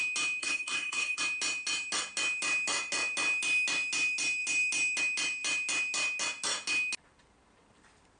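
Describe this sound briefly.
A hammer planishing a steel vambrace on the flat face of an anvil, smoothing the metal.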